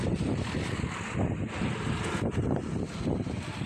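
Wind buffeting the microphone on a moving open vehicle, a loud, constantly fluttering rumble mixed with road and vehicle noise.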